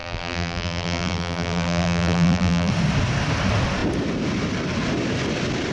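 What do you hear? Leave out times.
Boeing 727's three Pratt & Whitney JT8D turbofans spooling up into reverse thrust on the landing roll. A whine rises in pitch.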